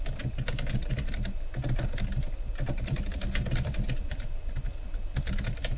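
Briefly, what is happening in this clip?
Computer keyboard keys clicking in rapid, steady typing at about 55 words a minute, over a steady low hum.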